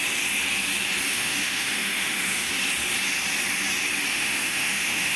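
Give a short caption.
Water running steadily into a bathtub and churning around the boots standing in it, an even rush with no breaks.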